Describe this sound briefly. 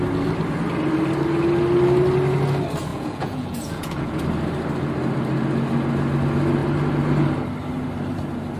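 Nissan Diesel KL-UA452KAN city bus diesel engine, heard from on board.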